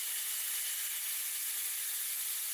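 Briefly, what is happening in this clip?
Belt grinder running steadily, grinding the ends of knife handle scales to an angle that matches the bolsters.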